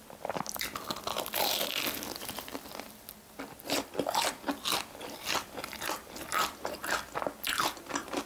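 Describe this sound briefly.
Close-miked crunching and chewing of a fried potato-cube-crusted mozzarella corn dog, a steady crackle of crisp crust.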